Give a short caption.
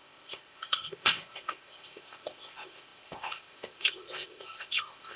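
Close-miked chewing of instant noodles: a string of short wet clicks and smacks from the mouth, irregular throughout.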